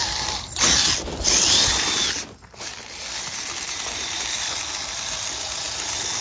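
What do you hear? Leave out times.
Radio-controlled scale truck driving.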